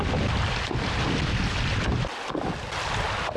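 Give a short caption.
Shallow glacial river rushing over rocks.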